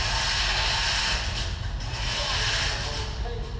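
Steady hiss and low rumble of background noise in an indoor shooting range between rifle shots, with no shot fired.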